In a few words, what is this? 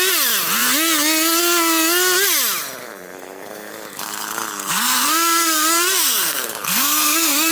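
chainsaw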